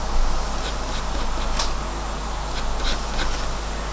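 Graphite pencil drawing on watercolour paper: light scratchy strokes, several short ones in a row.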